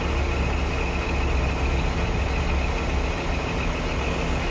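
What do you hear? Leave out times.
Scania P380 truck's inline-six diesel engine idling steadily.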